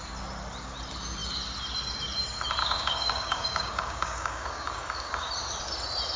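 Black woodpecker chiselling out its nest cavity in a tree trunk: a run of quick, faint taps starting about two seconds in and lasting under two seconds. Songbirds sing high in the background.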